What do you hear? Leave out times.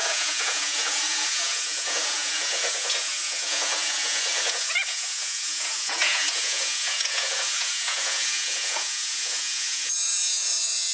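A hollow-chisel mortiser boring into pine.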